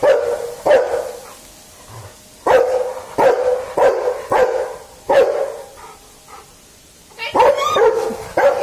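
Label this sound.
dog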